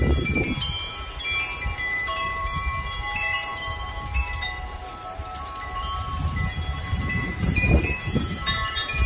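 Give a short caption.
Metal wind chimes ringing continually, many overlapping steady tones struck again and again by the wind.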